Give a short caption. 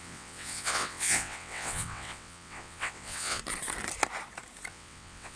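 Paper pages of a spiral-bound desk calendar rustling and flapping as they are turned, a series of separate short rustles.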